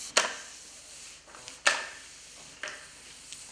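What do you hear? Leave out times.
A sponge floor mop knocking and clacking against a hard tiled floor as it is pushed about: about five sharp knocks, irregularly spaced, with a few lighter clicks between them.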